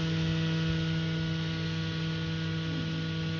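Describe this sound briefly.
Small electric motor of a homemade mini exhaust fan running with a steady, unchanging hum.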